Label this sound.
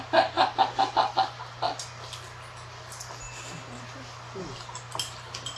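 laughter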